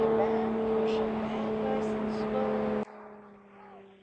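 A steady engine hum at one unchanging pitch, loud, that cuts off abruptly about three seconds in and leaves much quieter outdoor sound.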